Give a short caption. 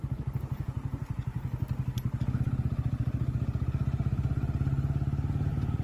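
TVS Ronin 225's single-cylinder engine running steadily as the motorcycle rides along.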